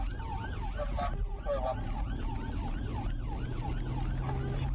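Police car siren on a fast yelp, its pitch sweeping up and down about three times a second, heard from inside the pursuing car over engine and road rumble.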